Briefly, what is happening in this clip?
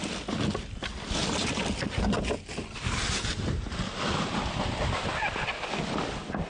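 Plastic bags, wrappers and cardboard rustling and crinkling as trash is rummaged through by hand inside a dumpster, with irregular knocks and crackles as items are shifted.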